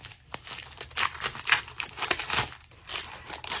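Plastic packaging around a sticker order being handled and opened, crinkling irregularly in quick bursts.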